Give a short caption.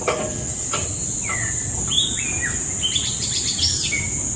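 Steady high-pitched insect drone.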